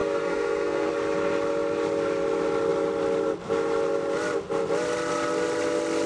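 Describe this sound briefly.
Norfolk & Western M-class 4-8-0 steam locomotive approaching, its running noise a dense steady rush.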